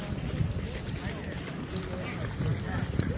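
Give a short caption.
Indistinct men's voices talking in the background.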